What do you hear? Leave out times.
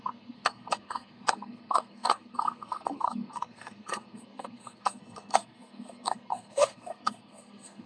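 Irregular light clicks and scratching of fingers and fingernails working over a cloth-covered watchmaker's bench pad, over a low steady hum.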